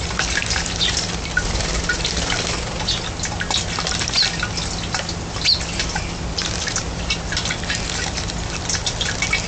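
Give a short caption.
House sparrows bathing in a shallow bird bath: scattered small splashes and drips of water.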